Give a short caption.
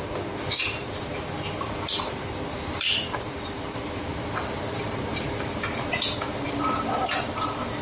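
Chopsticks and a spoon clinking now and then against a rice bowl and dishes during a meal, a dozen or so sharp light taps at uneven intervals, over a steady faint high hiss.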